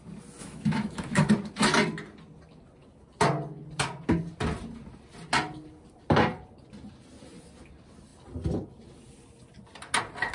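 Irregular clanks and knocks from a galvanized steel trash can and its metal lid being handled, about a dozen sharp hits, some with a short metallic ring.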